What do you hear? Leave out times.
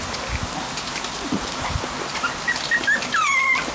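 Young puppies whimpering.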